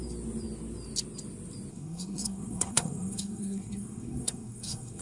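Scattered light metallic clicks of a socket wrench and extension working a 10 mm bolt on an ignition coil bracket, the sharpest about three seconds in. A low steady hum runs under them from about two seconds in to near the end.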